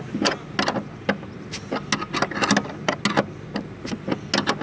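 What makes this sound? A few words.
wrench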